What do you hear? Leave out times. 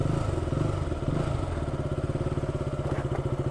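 KTM Duke 200's single-cylinder engine running steadily at low revs on a rough dirt trail.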